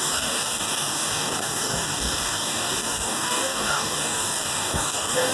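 Steady rush of flowing stream water through a rocky gorge, with a few faint knocks.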